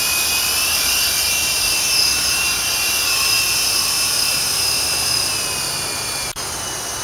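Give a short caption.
The small electric motors of a 12-inch toy RC helicopter whining in flight, the pitch sliding up and down as the throttle changes.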